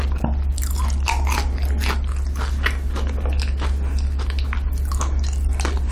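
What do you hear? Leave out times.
Close-miked crunching and chewing of a cream puff with a crisp craquelin cookie crust and custard cream filling: a steady run of small crisp crackles.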